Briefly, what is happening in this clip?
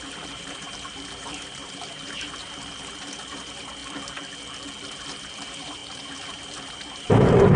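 Rain falling steadily, with a faint steady high tone in the background.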